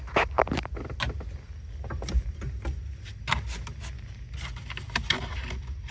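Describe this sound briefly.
Scattered light clicks and knocks of plastic and metal as a Honda Fit's steering wheel is worked off its splined steering shaft.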